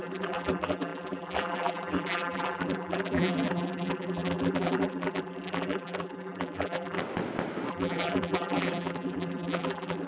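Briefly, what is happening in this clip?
Many fireworks going off at once across a town: a dense, continuous crackle of bangs and pops from rockets and bursting shells, with no pause.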